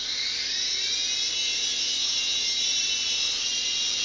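A JH Transforming Chopper (J288) three-channel coaxial micro RC helicopter's electric motors and rotors spinning up with a sudden start and a whine that rises in pitch over the first second, then holds steady at full speed, with its tail rotor snapped into its alternate position.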